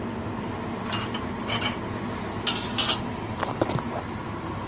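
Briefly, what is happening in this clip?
Metal pots, pans and utensils clinking and knocking now and then, over a steady background hum.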